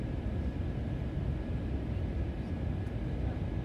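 Steady cabin roar of a jet airliner in flight, engines and rushing air, heaviest in the low end, with a faint steady high whine.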